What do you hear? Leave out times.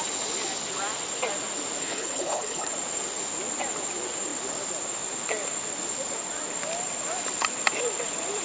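Insects calling in one steady, high-pitched chorus, with faint scattered ticks beneath it.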